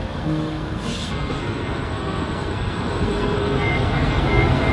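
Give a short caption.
Steady rumble of city traffic noise, growing gradually louder.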